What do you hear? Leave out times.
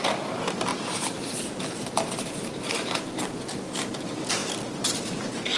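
Small craft scissors snipping through paper in a series of short, irregular cuts, working around a small circle to cut out a finger hole in a paper puppet.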